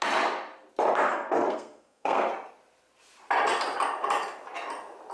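Claw hammer striking a 3D-printed plastic CNC foot bracket clamped in a metal bench vise, with about six sharp blows roughly a second apart. The bracket is being broken in a destructive strength test, and it breaks off.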